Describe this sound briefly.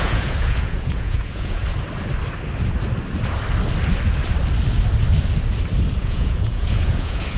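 Wind buffeting the microphone in a low, gusty rumble, over small waves washing onto a sandy shore.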